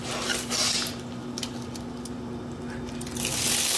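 Paper and card hang tags being handled: scattered light clicks and taps, then louder rustling near the end, over a faint steady hum.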